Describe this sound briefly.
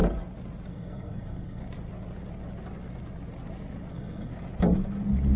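Inside a car stopped in the rain.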